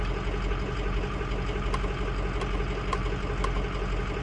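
Engine idling steadily: an even low hum with a few faint, irregular ticks over it.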